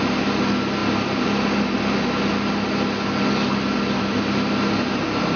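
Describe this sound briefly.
Down-the-hole drill rig running and drilling, a steady loud machine noise with a low hum, heard from inside the operator's cab.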